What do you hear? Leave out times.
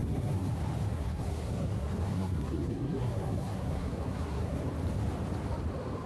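Wind rushing and buffeting the microphone: a steady, loud low rumble with a rushing hiss over it.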